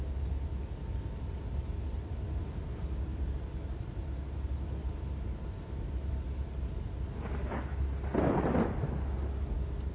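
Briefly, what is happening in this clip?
Steady low rumble of a truck's engine idling, heard inside the cab.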